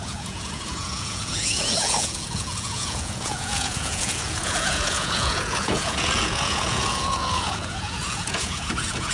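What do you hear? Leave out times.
Scale RC pickup truck driving over dry leaf litter and grass.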